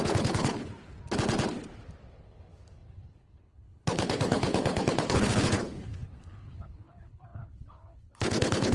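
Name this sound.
machine gun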